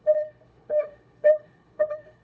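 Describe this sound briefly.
Short metallic clinks, each with a brief ringing tone, from the bearing housing of a stopped electric motor being taken apart to change its rolling-element bearing. Three scattered clinks come first.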